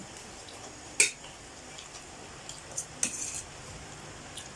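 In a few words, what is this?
cutlery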